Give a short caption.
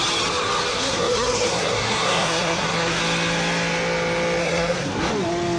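A car engine at high revs at speed, holding one steady pitch for the first two-thirds.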